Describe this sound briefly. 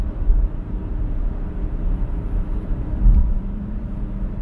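Car travelling at highway speed: a steady low road-and-tyre rumble with small swells.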